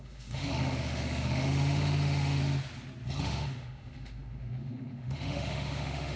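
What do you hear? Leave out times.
Chevrolet Blazer's V8 engine revving in repeated bursts as the truck works through deep mud.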